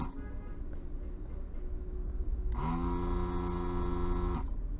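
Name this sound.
vacuum pump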